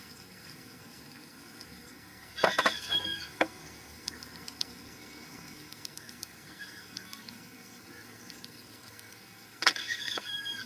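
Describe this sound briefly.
Blue PVC pipes and fittings knocking and clicking together as they are handled and pushed into joints.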